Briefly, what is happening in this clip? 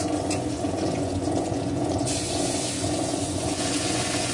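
Kitchen chimney (range hood) extractor fan running loud with a steady hum, over fish sizzling in oil in a steel wok; the sizzling hiss swells and eases from time to time.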